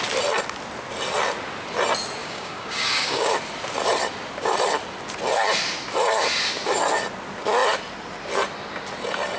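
Farrier's rasp filing a miniature zebu bull's hoof: about a dozen short scraping strokes in a steady rhythm, a little under one per second, as the trim is finished off.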